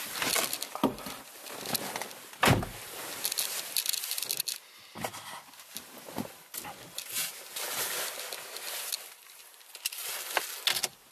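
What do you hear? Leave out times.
Irregular rustling, clicks and knocks of someone moving about inside a car cabin and handling a camera and its dashboard mount, with the engine not running.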